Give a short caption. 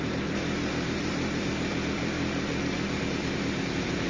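Pressure washer's engine running steadily under a spray hiss.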